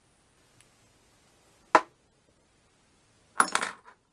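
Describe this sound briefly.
A few sharp clicks and knocks from small plastic makeup items being handled.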